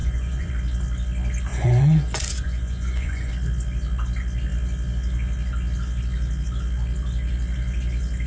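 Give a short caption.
A few faint, sharp clicks of a small metal pick against a brass lock core as its pins and springs are examined.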